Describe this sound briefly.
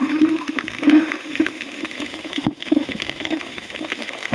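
Underwater sound picked up by a camera in a waterproof housing: muffled water rushing and gurgling in uneven surges, with many scattered clicks and crackles.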